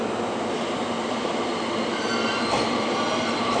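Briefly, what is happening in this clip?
JR Kyushu 885 series electric express pulling out and running past: a whine in several steady tones, with wheels clicking over rail joints.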